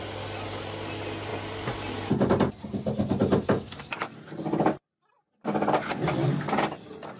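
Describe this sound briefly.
Electric wood-turning lathe running with a steady hum.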